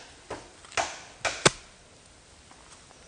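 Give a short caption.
Bare hands scooping and crumbling loose, dry forest soil.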